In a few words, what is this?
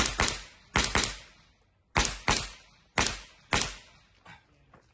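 rifle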